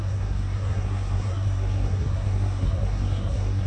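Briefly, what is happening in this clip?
Steady low rumble of outdoor background noise, with faint insect chirps repeating high above it.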